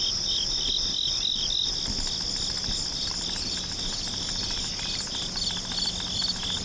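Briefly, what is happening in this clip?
Insects calling.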